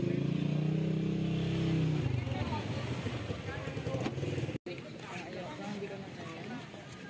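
A motor vehicle engine running loud and close, its pitch sagging as it moves off about two seconds in. After an abrupt cut, street noise with people talking.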